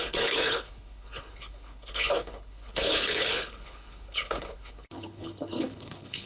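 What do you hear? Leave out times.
Metal bowl clattering and scraping on a wooden floor in about eight short, loud bursts.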